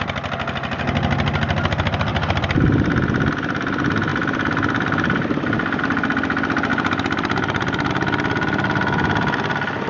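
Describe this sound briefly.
Single-cylinder diesel engine of a two-wheel walking tractor (power tiller) running under load, a fast steady chugging, as it hauls a trailer through mud. Its note shifts a few times.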